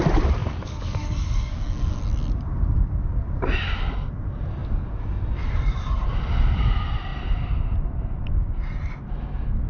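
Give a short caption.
Wind buffeting the microphone as a steady low rumble.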